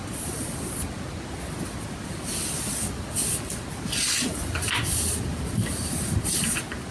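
Hands rubbing and smoothing a glued, folded black cardstock page on a cutting mat: several short bouts of faint paper rustling and rubbing, with a light tap about four and a half seconds in.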